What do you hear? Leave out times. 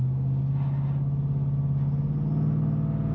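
Cammed Chevy Silverado truck engine and full exhaust heard loud from inside the cab while driving, the engine note rising slowly and steadily as the truck gathers speed.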